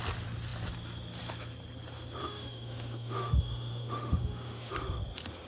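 Steady chorus of crickets and other night insects, with a low hum underneath that stops near the end. A few soft thumps come in the second half.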